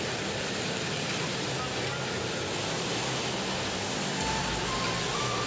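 Several small pit bike engines running together as the bikes lap a course, a steady mixed engine drone.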